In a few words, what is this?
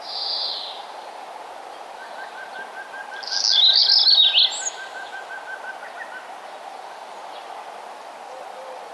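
songbird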